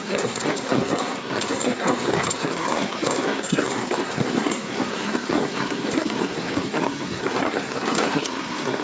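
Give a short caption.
A horse being ridden through tall pasture grass: a steady run of soft, irregular hoof falls on turf mixed with grass rustling against its legs.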